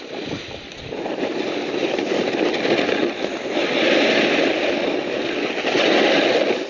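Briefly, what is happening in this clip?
Skis sliding and scraping over packed snow during a downhill run, with wind buffeting the helmet-camera microphone.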